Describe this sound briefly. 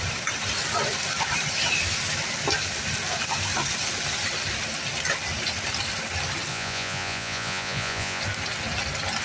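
Chicken, tomatoes and ginger-garlic paste sizzling steadily in hot oil in a non-stick pan as they are stirred, with a few light taps and scrapes of a metal spatula against the pan.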